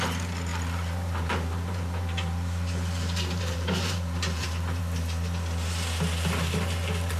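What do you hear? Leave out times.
Mustang MTL16 compact track loader's diesel engine running steadily with a deep hum. Its tracks crunch over gravel and the bucket scrapes into a gravel pile, giving scattered clicks and scrapes.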